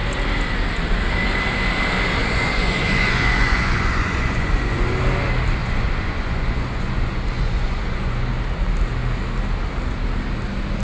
Guangming Rd., Luzhou - walking in the Street
Rainy days, walking in the Street, Binaural recordings, Zoom H6+ Soundman OKM II